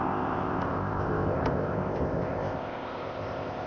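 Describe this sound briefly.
Jet airliner passing low overhead: a steady rushing jet noise that slowly fades.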